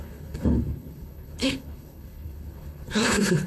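A young woman's voice in a few short, soft bursts with no clear words, the longest about two and a half seconds in, over a low steady room hum.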